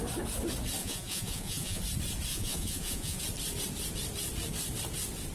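Hand saw cutting through a tree trunk or branch with quick, even back-and-forth strokes.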